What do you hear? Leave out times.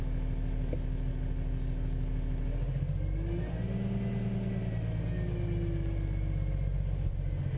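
Kenworth T300 dump truck's diesel engine running steadily while driving the hydraulic hoist that raises the dump body.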